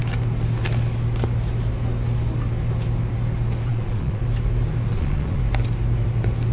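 2017 Topps Chrome baseball cards being slid and flipped through by hand, with scattered faint clicks and scrapes of the glossy card stock over a steady low hum.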